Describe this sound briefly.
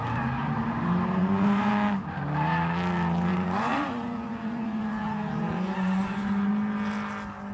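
Drift car engine held at high revs, its pitch stepping up and down with the throttle.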